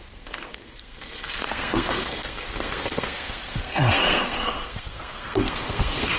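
Water splashing as a hooked crucian carp is swung up off the surface on a float rod, loudest about four seconds in, with dripping and a few small knocks around it.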